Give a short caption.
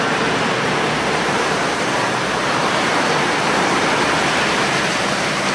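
Steady rushing and splashing of floodwater over the street, with a car's tyres swishing through the shallow water as it drives slowly closer.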